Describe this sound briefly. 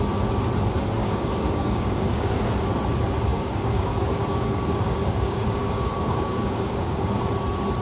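Steady running noise heard inside the passenger car of an Aizu Railway 6050 series 200-number electric train: an even rolling rumble with a steady hum.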